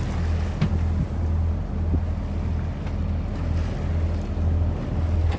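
A boat's engine running with a low, steady drone that swells and dips about once a second, with wind buffeting the microphone and water lapping.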